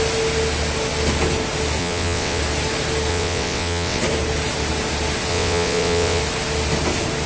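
Diesel concrete pump running: a dense, steady machine noise with a low throb that comes and goes a little under twice a second, and a steady mid-pitched tone that breaks in and out.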